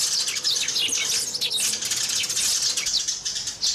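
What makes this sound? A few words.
sparrow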